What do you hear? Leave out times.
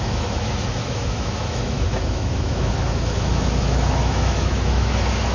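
Inside a lorry cab, the diesel engine runs with a steady low rumble in slow motorway traffic, under the hiss of tyres on a wet road.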